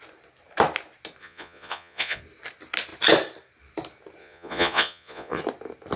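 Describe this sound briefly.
Cardboard product box and its packaging being handled and opened by hand: an irregular run of rips, rustles and small knocks.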